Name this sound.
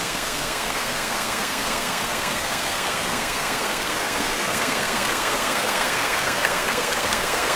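stream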